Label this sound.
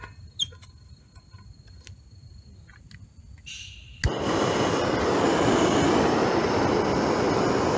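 gas torch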